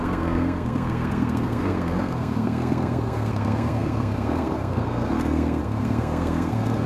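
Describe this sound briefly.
Suzuki DR-Z400SM's single-cylinder four-stroke engine running under way on a dirt trail, its revs rising and falling again and again with the throttle.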